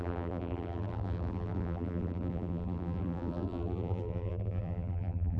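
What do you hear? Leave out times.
Laser-guided missile fired from an AH-64 Apache attack helicopter: a loud, steady rushing noise of rocket motor and helicopter, whooshing up and down in pitch.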